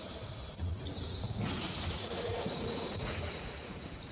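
Basketball game sounds: a ball bouncing on a wooden court with a few knocks, and players' voices calling out.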